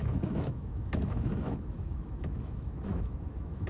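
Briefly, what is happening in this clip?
Road noise inside a moving car: a steady heavy low rumble, broken by irregular knocks and thumps.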